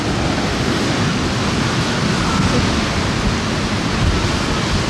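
Steady wash of ocean surf with wind gusting and rumbling on the microphone.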